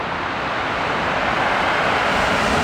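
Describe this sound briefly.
Sea surf.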